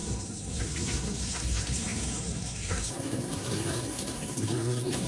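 Kitchen tap running in a steady stream, splashing over a lotus root and into a stainless steel sink as the root is rinsed by hand.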